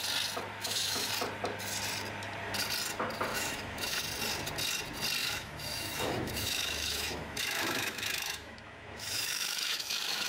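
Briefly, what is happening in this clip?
Hand-held turning tool cutting a spinning wooden table-leg blank on a wood lathe: a run of short cutting strokes that stop and start.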